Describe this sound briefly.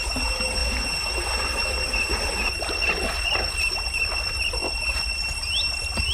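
Tropical forest ambience.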